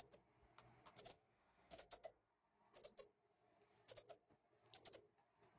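Fledgling northern cardinals giving sharp, high chip calls in quick groups of two or three, about once a second.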